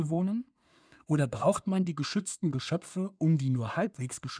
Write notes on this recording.
Produktion: Deutschlandradio Kultur/Norddeutscher Rundfunk 2009